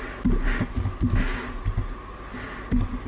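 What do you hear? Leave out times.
Keystrokes on a computer keyboard: irregular taps in short runs, with a pause between runs.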